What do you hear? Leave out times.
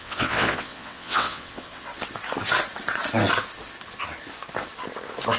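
Bedlington terrier play-growling and mouthing at a hand in rough play.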